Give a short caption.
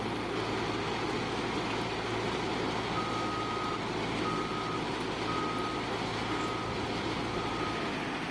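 Cat 950M wheel loader's diesel engine working steadily alongside a running mobile screening plant.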